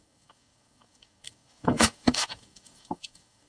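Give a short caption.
Irregular clicking and crunching noises in scattered clusters, separated by quiet gaps.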